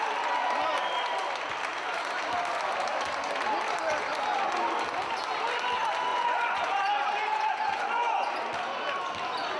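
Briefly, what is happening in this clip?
Basketball game in a large sports hall.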